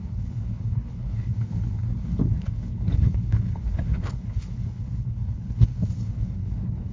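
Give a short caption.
Steady low rumble of a car driving, heard from inside the cabin.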